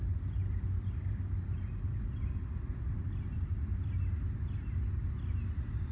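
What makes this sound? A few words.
birds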